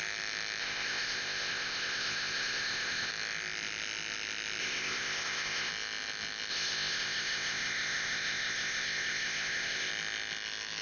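Electric hair clippers running with a steady hum, shaving the fur from a sugar glider's skin to prepare a wound site for stitching.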